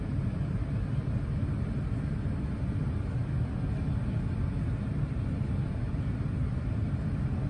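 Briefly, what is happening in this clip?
Steady low rumble of airliner cabin noise inside a Boeing 787-9 on approach to landing: engine and airflow noise heard through the fuselage, even in level throughout.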